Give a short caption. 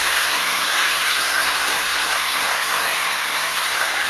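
Pieces of spice-simmered chicken deep-frying in hot oil in a wok: a loud, steady sizzle that slowly eases as the frying goes on.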